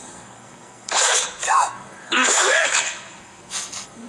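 A woman's voice crying in short, high, wavering sobs: two quick ones about a second in, then a longer one a little past the middle.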